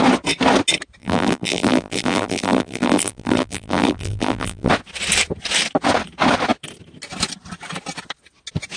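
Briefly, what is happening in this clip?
Hard candies clattering and clicking as handfuls are scooped from a metal tin and dropped into glass mason jars, in quick rattling runs with a few short breaks.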